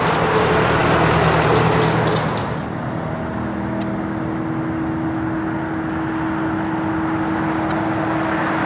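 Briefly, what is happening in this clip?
A Boeing 777-300's twin jet engines at taxi idle: a steady drone with a low, even hum.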